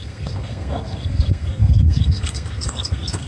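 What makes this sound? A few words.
bird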